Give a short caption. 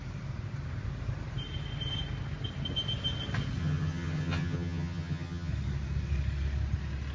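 Street traffic: a steady low rumble of passing motor vehicles.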